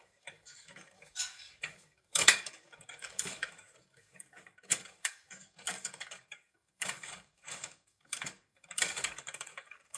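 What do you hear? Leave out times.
Table hockey game in play: rods sliding and turning in their slots and player figures striking the puck, making rapid irregular clicking and clacking with a few louder knocks.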